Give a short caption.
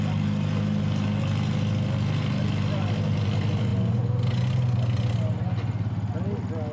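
Farmall M tractor's four-cylinder engine working hard under the load of a pulling sled.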